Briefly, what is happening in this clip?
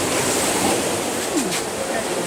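Ocean surf washing onto a beach, with wind buffeting the microphone.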